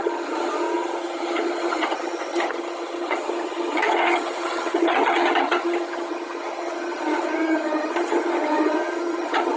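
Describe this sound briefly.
JCB 3DX backhoe loader's diesel engine running under load with a wavering hydraulic whine as the backhoe digs and loads soil and stones. Sharp clanks and clatters of the bucket and falling stones break in several times.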